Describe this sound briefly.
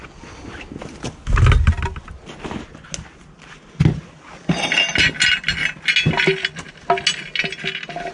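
Heavy steel chain clinking and rattling in bursts as it is handled, with wooden boards knocking as they are laid across the rim of a plastic drum.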